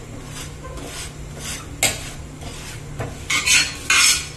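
Steel spatula clinking and scraping on a tawa while a toasting sandwich is pressed and turned over: one sharp clink about two seconds in, then two short, loud scrapes near the end.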